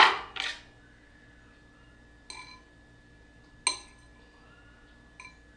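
Metal clinking against a small glass bowl three times, each clink ringing briefly, as a knife works the spring and pieces out of a heat-softened clothing security tag. A louder knock and rustle of handling comes just at the start.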